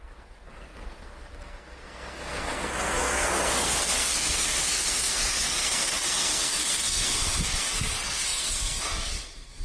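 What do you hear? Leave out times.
A car overtaking on a wet road.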